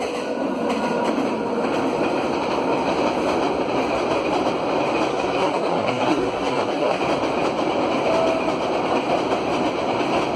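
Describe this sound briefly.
Indian Railways passenger train running across a steel truss railway bridge.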